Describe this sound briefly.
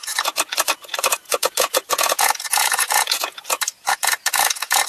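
1928 Olivetti M20 manual typewriter typing rapidly: quick clicks of the type bars striking the platen, stopping briefly a few times.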